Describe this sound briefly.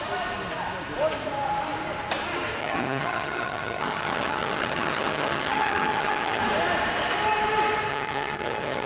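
Bandy players' voices shouting and calling out across a reverberant indoor ice arena, with some held calls, over the scrape of skates and occasional sharp clacks of sticks and ball.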